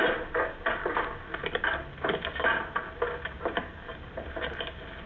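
Irregular light clicks, knocks and rustling, thin and muffled, from a film soundtrack heard through a TV speaker.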